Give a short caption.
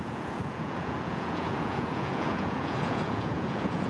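Airbus A319-114's twin CFM56 turbofans at takeoff thrust during the takeoff roll.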